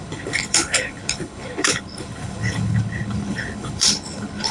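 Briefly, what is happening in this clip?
Eating by hand with scattered, sharp, crisp clicks of chewing and mouth smacks. A raw cabbage leaf is torn apart in the fingers.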